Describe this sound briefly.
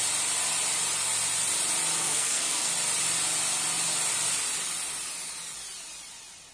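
Electric drill running steadily, spinning a wooden dowel in a homemade lathe jig while it is hand-sanded.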